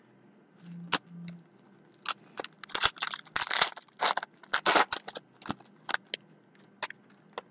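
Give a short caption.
Basketball card packs and their packaging being opened by hand: irregular crinkling and tearing of plastic wrap with sharp clicks and snaps in between.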